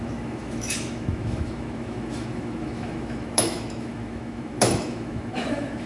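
Steady hum of a metal lathe with a constant low tone. Over it come four sharp metal knocks and clanks as the machinist handles the lathe; the loudest comes a little after four and a half seconds in.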